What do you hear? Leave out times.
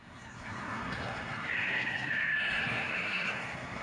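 A flock of sheep bleating, many calls one after another and overlapping, some with a wavering, quavering pitch.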